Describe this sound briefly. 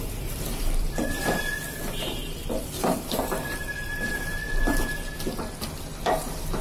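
Wooden spatula stirring and scraping chicken pieces in an aluminium pot as they fry in spiced oil, with a low sizzle and repeated knocks of the spatula against the pot.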